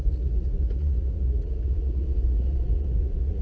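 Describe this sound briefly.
Mercedes-Benz SLK 55 AMG's V8 engine rumbling at town speed, heard from a dashcam on the car, with tyre and road noise underneath.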